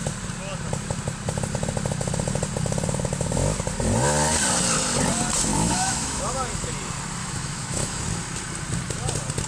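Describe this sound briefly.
Trials motorcycle engines idling with a steady low rumble, blipped several times with quick rising revs as riders line up on a rock obstacle.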